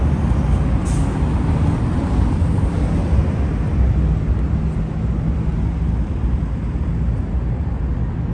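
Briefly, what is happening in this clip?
Steady road traffic of cars and buses on a wide multi-lane avenue.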